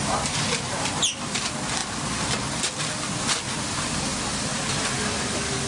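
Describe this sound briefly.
Minced meat sizzling on a wide steel griddle while a metal spatula stirs and scrapes it, with frequent sharp clicks and scrapes of metal on metal over the steady frying.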